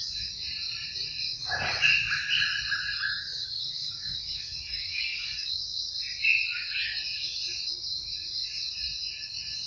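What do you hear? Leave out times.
Steady high-pitched insect chorus, crickets or cicadas.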